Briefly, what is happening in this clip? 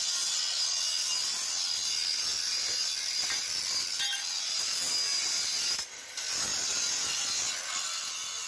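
Steady, harsh hissing and crackling from metalworking on heavy steel plate.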